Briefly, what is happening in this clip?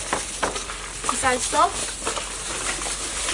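Metal spoon stirring and scraping a thin sauce in a glass bowl.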